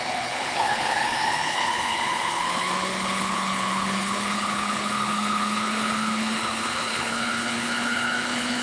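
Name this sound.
ducted fan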